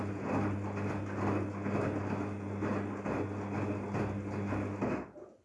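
Daewoo DWD-FT1013 front-loading washing machine in its wash cycle, the drum tumbling the laundry through water: a steady hum under swishing and sloshing that swells every second or so. The sound cuts off suddenly about five seconds in.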